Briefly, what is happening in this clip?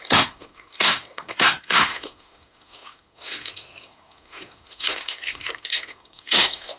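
Clear plastic wrapping around a new laptop crinkling and crackling in fits and starts as it is pulled open by hand, with a few sharp, louder crackles.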